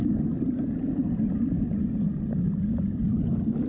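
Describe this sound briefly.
Water heard from a camera plunged beneath the surface beside a moving boat.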